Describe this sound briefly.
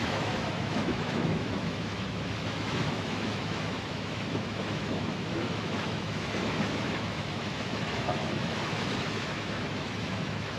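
Icebreaker's bow pushing through drift ice: a steady rush of crushing ice and water with irregular knocks as floes strike the hull, over a low steady engine hum. Wind buffets the microphone.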